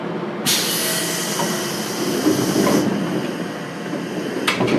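Pneumatic passenger doors of a JR Kyushu 415 series 1500 train closing. A sudden hiss of air starts under a second in and runs about two seconds, with the doors shutting heavily near its end. Two sharp knocks come near the end.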